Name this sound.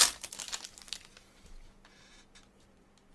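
card pack wrapper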